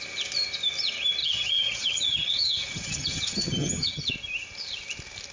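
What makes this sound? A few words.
birds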